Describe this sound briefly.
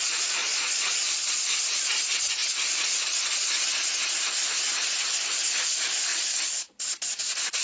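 Compressed-air blow gun sending a steady, loud hiss of air through a truck's nearly clogged cabin air filter to blow the dust out.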